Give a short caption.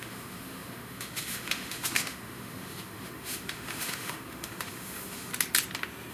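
Paper pages of a timetable folder rustling and clicking in short, sharp bursts as the folder is opened and handled, over a steady low room hum.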